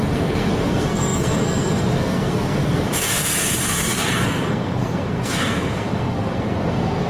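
A steady low rumbling noise, with a burst of hiss starting suddenly about two and a half seconds in and lasting over a second, then a shorter one a second later.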